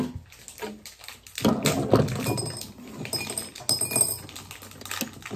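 Irregular clicks, taps and clatter of a screwdriver and hands working on a metal ceiling light fixture as it is being disconnected. Several short metallic pings come in the second half.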